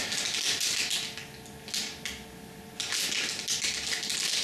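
Plastic snack packaging crinkling and rustling as it is handled, in two spells: during the first second and again from about three seconds in, with a single light click near two seconds.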